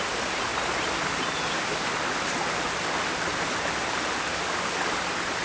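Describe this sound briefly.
Shallow stream flowing over stones, a steady rushing of water.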